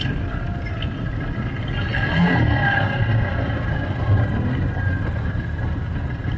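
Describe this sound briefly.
ATV (quad bike) engine running at low speed on a downhill trail.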